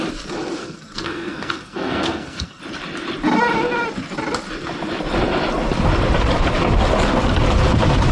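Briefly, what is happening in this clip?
Trail motorcycle engine revving hard on a slippery uphill climb.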